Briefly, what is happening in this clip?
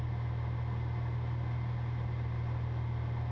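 Single-engine light aircraft's piston engine and propeller droning steadily, heard from inside the cockpit. The pitch and level hold steady throughout.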